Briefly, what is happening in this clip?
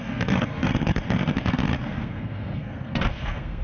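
Aerial fireworks shells bursting in quick succession during a fireworks display: dense runs of sharp bangs over a continuous low rumble.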